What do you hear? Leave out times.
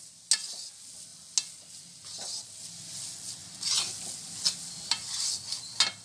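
Metal spatula scraping and knocking against a metal pan in quick, irregular strokes. It is stirring a thick, crumbly coconut burfi mixture of grated fresh coconut and condensed milk that is being roasted dry, until it starts to leave the sides of the pan.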